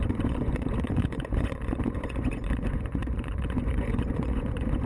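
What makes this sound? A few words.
engine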